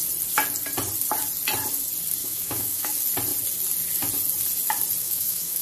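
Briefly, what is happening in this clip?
Chopped onion and cumin seeds sizzling in hot ghee in a nonstick frying pan, with a steady hiss.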